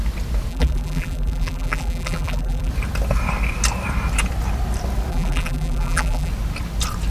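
A man biting into and chewing a bacon burger on a pretzel bun, close to the microphone: soft, wet mouth clicks and smacks scattered throughout, over a steady low rumble.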